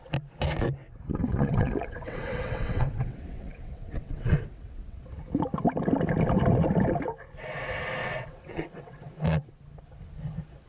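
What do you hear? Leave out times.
Scuba diver breathing through a regulator underwater.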